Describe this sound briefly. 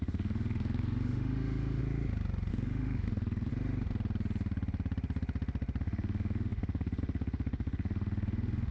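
CF Moto 520S ATV's single-cylinder four-stroke engine running while under way, its pitch rising and falling again and again as the throttle is opened and eased.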